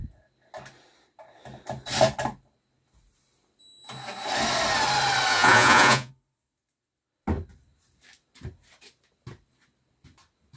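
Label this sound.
cordless drill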